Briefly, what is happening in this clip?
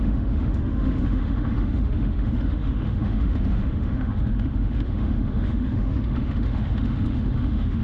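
Bicycle tyres rolling steadily over a gravel trail, the crunch and crackle of the gravel under a heavy, constant wind rumble on the microphone.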